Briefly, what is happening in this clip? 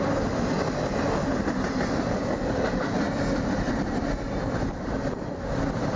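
Double-stack container well cars of a freight train rolling past, a loud, steady rumble of steel wheels on rail with a clicking clatter over the rail joints.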